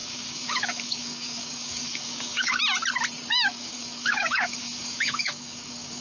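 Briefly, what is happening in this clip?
Fried rice with vegetables and pork sizzling in a frying pan as it is stirred with a spatula.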